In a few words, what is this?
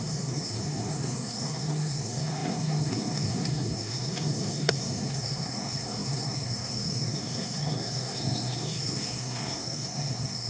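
insects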